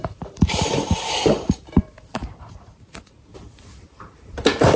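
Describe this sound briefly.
Clunks, knocks and scrapes of a countertop blender being handled and set on the kitchen counter.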